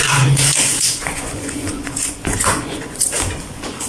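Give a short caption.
A foil takeaway tray with a cardboard lid being handled on a worktop: quiet crinkling and scraping, with several sharp clicks and taps.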